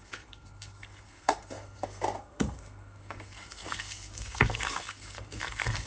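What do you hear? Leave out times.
Water splashing and dripping as something is handled in it, with scattered small knocks.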